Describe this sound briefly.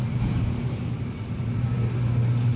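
CNR Changchun-built metro train standing at the platform with its doors shut, its equipment giving a steady low hum.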